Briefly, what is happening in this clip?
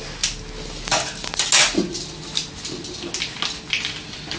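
Scissors cutting open a plastic food pouch.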